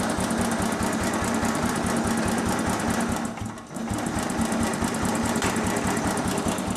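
Electric starter motor cranking the lawn tractor's small engine over in an even, rapid chug. It breaks off briefly about three and a half seconds in, cranks again, then stops suddenly at the end.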